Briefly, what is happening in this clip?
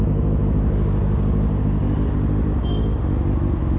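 Motorcycle engine running under heavy wind rumble on the action-camera microphone as the bike slows to the kerb.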